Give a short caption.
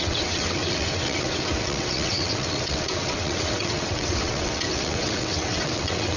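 Scattered light metal clicks and scrapes of a hand tool worked around the cast-iron flange seam of an Alkon NS 150 water pump casing.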